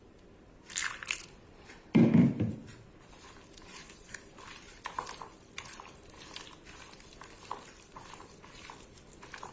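Water poured briefly from a plastic jug into a bowl, a sharp thump about two seconds in, then a hand squishing and kneading a thick ragi flour and curd marinade in the bowl, with a steady run of soft wet crackles.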